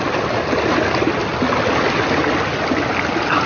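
Steady rush of shallow river water running over rocks in a riffle, an even hiss with no pauses.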